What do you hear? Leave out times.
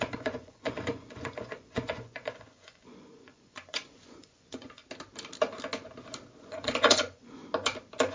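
Hands tightening a nut by hand at the hub of a wooden fan frame.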